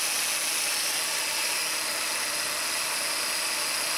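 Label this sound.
car engine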